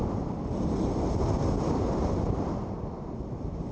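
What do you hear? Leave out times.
Wind rushing over a helmet-mounted GoPro's microphone in paraglider flight.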